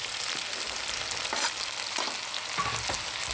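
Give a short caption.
Raw diced potato and onion frying in a pan.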